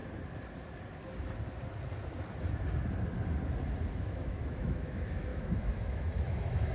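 Airbus A330 jet engines rumbling steadily, growing louder about two and a half seconds in, with wind buffeting the microphone.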